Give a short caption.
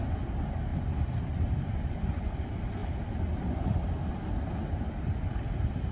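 Sea waves washing in over breakwater rocks at night, a steady surf sound with wind rumbling on the microphone.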